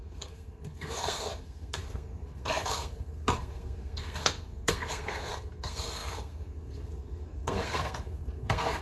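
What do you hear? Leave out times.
A utensil stirring and scraping potato salad in a metal cooking pot, mixing in mayonnaise, with irregular clinks and scrapes against the pot.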